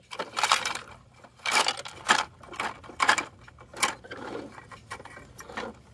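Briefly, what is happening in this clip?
Plastic toy garbage truck being worked by hand.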